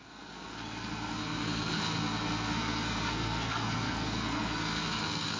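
Steady engine-like running sound accompanying a small DIY model tractor, an even low hum. It fades in just after the start and fades out at the end.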